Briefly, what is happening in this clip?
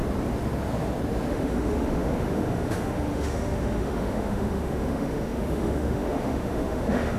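Steady low rumble of room noise in a large hall.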